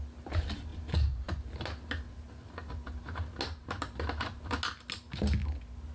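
Irregular small clicks and taps of a screwdriver backing out a screw and of the plastic fan shroud of a graphics card cooler being worked loose and lifted off, with low thumps of handling on the table.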